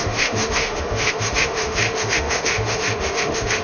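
Hand-twisted salt mill grinding salt, a fast run of rasping, crunching strokes about five a second, over a steady low hum.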